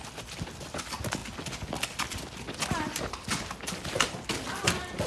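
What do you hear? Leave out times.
Horses' hooves clopping in a steady walking rhythm as they are led on lead ropes along a paved lane.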